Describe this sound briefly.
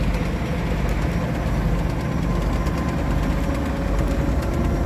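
Natural-gas engine of a Mercedes-Benz Econic 2628G sludge and vacuum truck running steadily at idle.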